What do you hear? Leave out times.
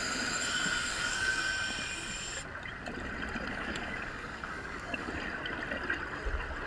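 Scuba regulator breathing underwater.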